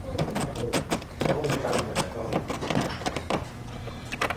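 Irregular light clicks and taps of hands handling small parts on a car's rear body panel, with the loudest knock about three seconds in.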